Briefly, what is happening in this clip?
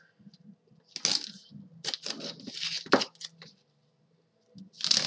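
One-inch score tape, a double-sided adhesive tape, being laid along a chipboard spine strip and rubbed down by hand: short, irregular bursts of tape and rubbing noise.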